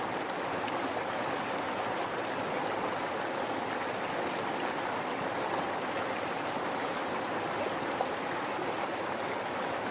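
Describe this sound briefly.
Rushing river water flowing over rocks: a steady, even noise that does not change in level.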